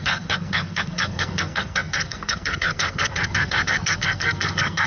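Toy tractor running, a rapid, even ticking of about seven a second over a steady low hum.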